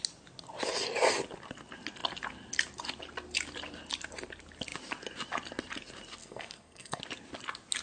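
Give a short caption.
Close-miked eating sounds of soft-boiled eggs in a spicy sauce.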